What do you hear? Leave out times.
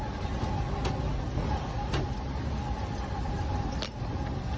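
Vehicle heard from inside the cab as it drives slowly over a rough, rocky dirt road.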